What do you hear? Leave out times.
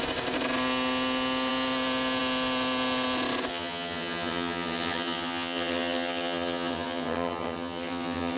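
1990 Honda CR125's single-cylinder two-stroke engine being ridden hard, its pitch climbing and dropping with throttle and gear changes.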